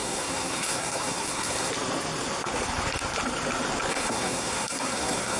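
Steady outdoor rushing noise with no pitch to it. A few sharp clicks and ticks cut through it, the loudest about halfway through and again near the end.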